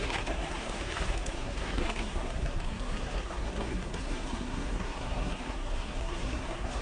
공지천 얼음 끝에서 floating ice edge ２１年１２月３１日
공지천 얼음 끝에서_floating ice edge_２１年１２月３１日